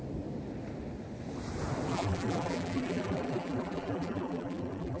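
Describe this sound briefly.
Ocean waves breaking and washing up a sandy beach.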